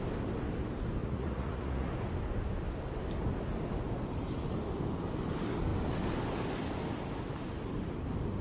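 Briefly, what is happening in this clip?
Sea waves surging and breaking against a rocky shore, with wind buffeting the microphone.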